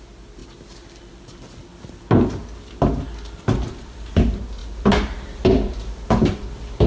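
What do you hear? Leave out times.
Footsteps climbing bare wooden stairs.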